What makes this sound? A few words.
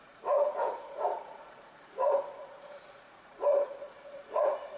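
dog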